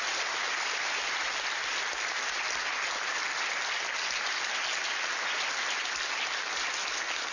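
A lecture-theatre audience applauding steadily, many hands clapping together.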